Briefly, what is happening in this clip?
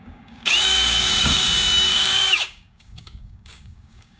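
Cordless drill boring into a pine 2x4.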